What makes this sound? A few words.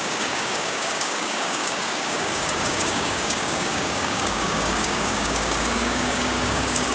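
rain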